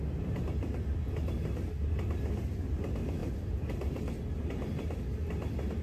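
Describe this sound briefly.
A freight train's cars rolling past with a steady rumble, the wheels clicking repeatedly over rail joints.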